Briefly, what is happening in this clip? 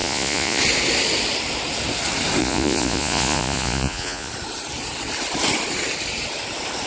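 Wind buffeting the microphone over small waves washing on the shore, an even rushing noise with low rumbling gusts.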